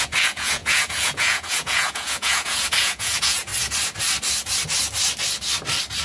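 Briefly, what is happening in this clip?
Sandpaper rubbed by hand along a wooden axe handle in fast, steady back-and-forth strokes.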